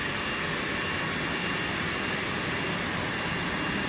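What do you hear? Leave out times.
Steam shrink tunnel and hot air dryer for bottles running: a steady, even roar of blowing air and steam, with a faint steady high tone over it.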